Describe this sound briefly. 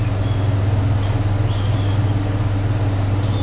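Dishes and cookware clinking as a plate and frying pans are handled at a stove.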